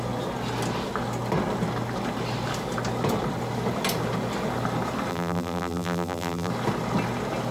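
Water boiling steadily in a large stainless steel stock pot with spaghetti noodles in it, with a few sharp clicks of a utensil against the pot as the noodles are stirred, the first about one and a half seconds in.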